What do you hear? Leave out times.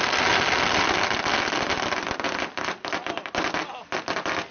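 A large string of firecrackers going off in one dense, unbroken crackle.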